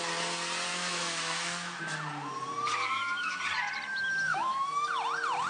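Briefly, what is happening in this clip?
Police patrol car driving fast with its engine revving. Its siren sweeps up into a long held wail.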